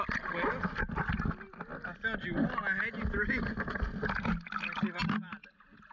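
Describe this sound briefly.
Sea water sloshing and splashing around an action camera held at the surface.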